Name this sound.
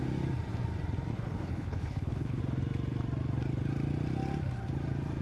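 motorcycle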